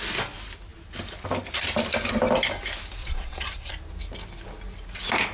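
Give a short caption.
Hard objects clinking, knocking and being shifted about as stored things are rummaged through.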